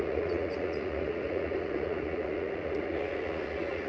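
Empty freight wagons rolling away along the track: a steady rumble of wheels on rails, fading slightly.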